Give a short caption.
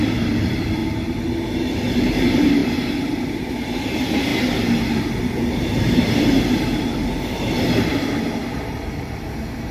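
Electric train running through the station.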